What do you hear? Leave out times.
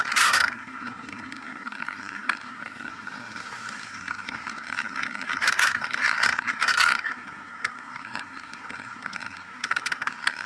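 A bicycle and its mounted action camera rattling and knocking as it rolls over paving slabs, over a steady drone.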